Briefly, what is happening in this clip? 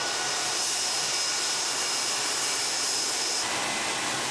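Jet engines of NASA's Shuttle Training Aircraft, a modified Gulfstream II, running: a steady turbine roar with a thin high whine.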